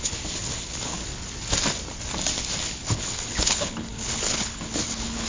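Plastic parcel wrapping rustling and crinkling in irregular bursts as it is handled and pulled open, with scattered small knocks.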